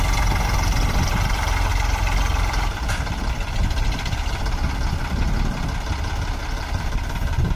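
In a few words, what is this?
tractor engine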